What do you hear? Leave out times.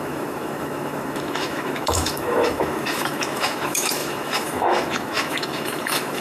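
Chopsticks clinking and tapping against ceramic bowls and plates while eating.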